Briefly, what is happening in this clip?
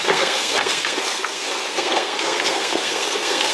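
A loaded ice-fishing sled dragged over snow-covered ice: a steady scraping hiss with irregular small knocks and crunches, and footsteps crunching in the snow.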